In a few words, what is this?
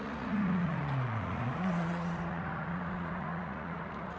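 jet engine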